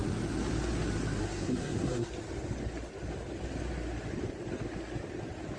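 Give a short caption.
UAZ off-road vehicle driving slowly over a rough, overgrown track.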